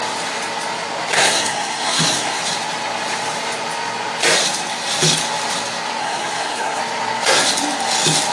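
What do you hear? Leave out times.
Plastic K'nex roller coaster running.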